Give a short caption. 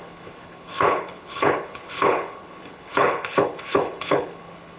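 Chef's knife chopping fresh garlic cloves on a wooden cutting board.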